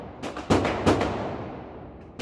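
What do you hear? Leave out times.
AR pistol chambered in 7.62×39mm fired semi-automatic.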